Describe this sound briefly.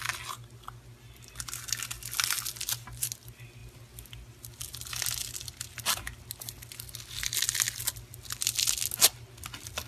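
Foam-bead slime being poked and squeezed.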